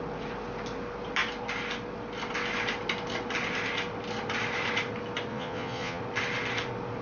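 Rotary dial of an Ericofon one-piece telephone being dialled: several short runs of quick ticking clicks as each digit is turned and the dial spins back.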